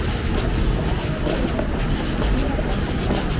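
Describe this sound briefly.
Scratchy rubbing and scattered small clicks of a handheld camera being carried on foot, over a low steady street hum.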